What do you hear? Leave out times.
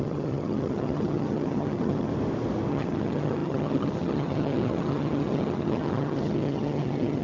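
Fast shallow river rapids rushing steadily over stones.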